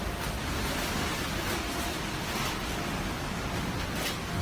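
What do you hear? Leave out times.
Loud, steady rushing of typhoon wind and rain, with a few brief louder gusts or hits.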